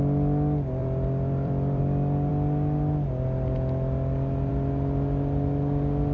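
Twin-turbo 3.5 L EcoBoost V6 of a 2019 Ford Raptor fitted with Garrett PowerMax turbos, heard from inside the cab at full throttle on a quarter-mile pull. The engine note climbs steadily and steps down at each upshift of the 10-speed automatic, about half a second in and again about three seconds in. It falls away near the end as the run finishes.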